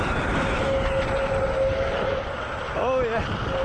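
Downhill longboard at speed: wind rushing over the rider's microphone and the wheels running on asphalt through a turn, with a steady hum for about two seconds in the middle.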